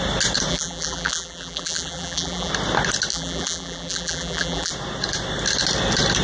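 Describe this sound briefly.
Snap-off craft knife blade cutting paper: irregular short scratchy clicks as the blade is pushed through in small cuts.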